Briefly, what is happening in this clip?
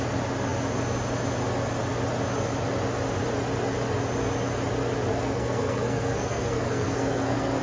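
Hurco BMC-20 CNC vertical machining center running its built-in warm-up cycle: a steady hum from the spindle and axis drives, with a low whine held at a constant pitch.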